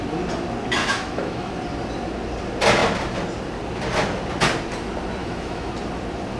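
Metal spoon clinking and scraping against the bowl of sundae-gukbap as it scoops up broth and meat, four short clinks with the loudest about two and a half seconds in, over a steady background hiss.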